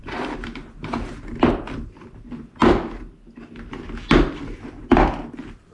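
Helmet inner padding being handled in a full-face motorcycle helmet: four sharp plastic snaps, as of the pad fasteners being pressed into or pulled from the shell, with fabric and foam rustling between them.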